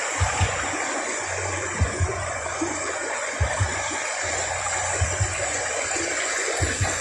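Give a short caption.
Shallow creek running over gravel: a steady rush of water, with a few soft low thumps now and then.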